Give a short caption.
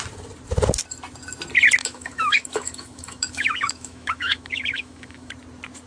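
Small white parrot chirping in short, scattered bursts, with light clicks and two sharp knocks.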